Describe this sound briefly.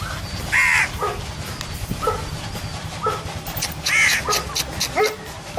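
Several short animal calls over a steady low rumble.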